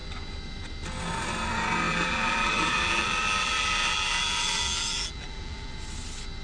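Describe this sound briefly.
Live oak top spinning on a wood lathe while a scraper is pressed against it.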